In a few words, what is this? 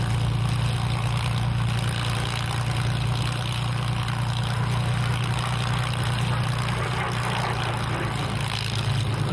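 aircraft engine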